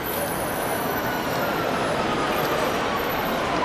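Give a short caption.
City street ambience: steady road traffic noise with people's voices in the background.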